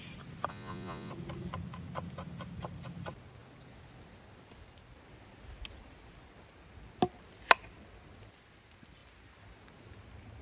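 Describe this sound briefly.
Chef's knife on a wooden cutting board.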